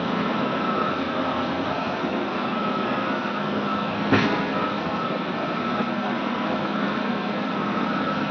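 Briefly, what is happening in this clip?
Steady machinery noise of a running industrial steam boiler plant: an even roar with a faint high whine and a low hum.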